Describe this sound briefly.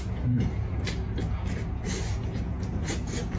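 Eating sounds from a man gnawing and chewing meat off a braised pork knuckle bone: scattered wet mouth clicks and smacks.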